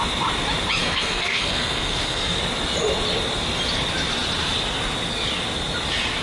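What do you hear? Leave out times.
A few short bird chirps and calls over a steady high whine and background hiss.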